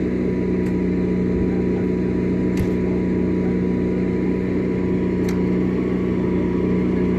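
A motor running steadily: a constant low drone with a faint steady higher tone above it, and a few faint clicks.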